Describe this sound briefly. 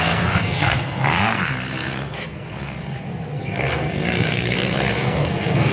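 Motocross dirt bike engines revving and falling away again and again as the bikes race over the track's jumps, their pitch rising and dropping throughout. Spectator chatter runs underneath.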